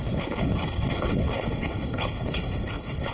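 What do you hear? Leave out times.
Footsteps of a person moving quickly along a dirt path through brush, heard from a head-mounted camera, with uneven thumps and rustling of vegetation and gear.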